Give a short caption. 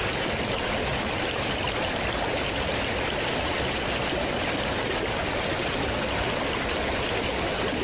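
Steady heavy rain, an even hiss of falling water that holds without a break.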